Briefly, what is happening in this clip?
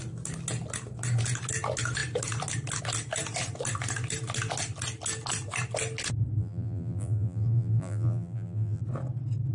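A sharp crack of an egg struck on a glass bowl.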